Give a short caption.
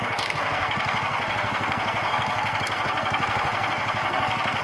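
Engine of a homemade bandsaw sawmill running steadily.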